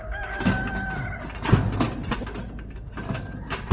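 A rooster crowing in a held, steady note during the first second or so, followed by several short, sharp sounds from the chickens in the pens.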